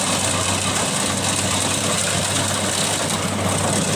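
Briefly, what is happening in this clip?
Kubota rice combine harvester's diesel engine and cutting machinery running steadily as it harvests standing rice, a low pulsing hum under a wash of machine noise.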